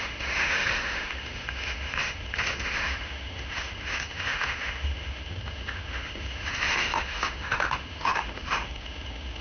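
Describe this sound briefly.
Plastic spoon scraping and clicking in a foam cup of chicken soup with crackers, mixed with quiet eating sounds.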